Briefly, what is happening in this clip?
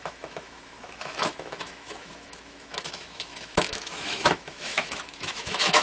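Cardboard shipping box being opened by hand.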